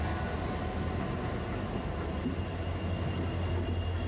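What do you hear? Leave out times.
Train running on the rails.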